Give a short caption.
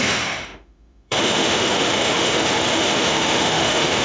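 Ninja blender with a press-down motor head blending a thin coconut milk mix in two runs.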